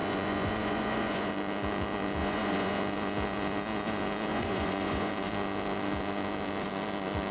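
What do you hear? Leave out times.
EWM Picomig 180 Puls inverter MIG/MAG welder running a pulsed arc on steel sheet: a steady, even buzz over a hiss, with little of the crackle of spatter.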